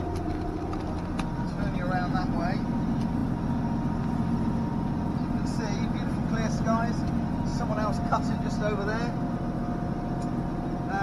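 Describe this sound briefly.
John Deere tractor engine running steadily under load while mowing grass, heard from inside the cab, with the mower running behind.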